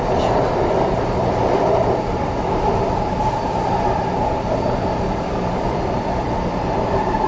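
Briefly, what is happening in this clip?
Steel-wheel Taipei Metro C381 train running on elevated track, heard from inside the passenger car: steady running noise with a low hum.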